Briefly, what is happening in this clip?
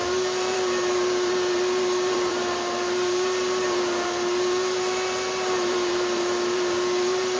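Shop vac running steadily with a high motor whine.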